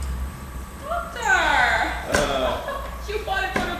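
A person's wordless vocal sound, drawn out and falling in pitch about a second in, followed by shorter vocal sounds. There is a sharp knock just past the middle and another near the end.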